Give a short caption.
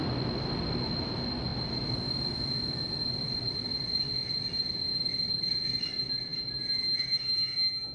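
RailAdventure class 139 electric locomotive passing.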